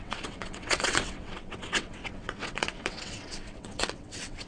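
Crye Precision JPC 2.0 plate carrier's shoulder pad being handled: fabric rustling and the crackle of hook-and-loop panels pulled apart, with scattered clicks.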